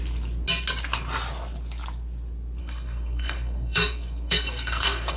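Metal spoon stirring chicken and vegetables in an enamelled Dutch oven, knocking against the pot with sharp clinks, the loudest about half a second in and just past three and a half seconds in, then a few lighter ones.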